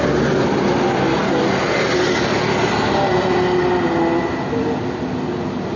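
Steady rushing noise, like water spraying, over the fish-cutting table, a little brighter about two seconds in, with faint held notes of a background tune.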